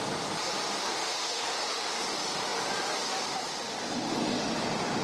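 Rolls-Royce RB211 turbofan engines of a Boeing 757-200 running at taxi power: a loud, steady rushing hiss of jet noise.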